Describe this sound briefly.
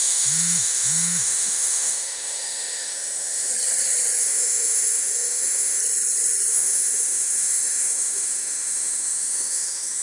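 Bathroom sink faucet running at full flow, water hissing and splashing into the basin, gradually getting quieter as the basin fills with standing water.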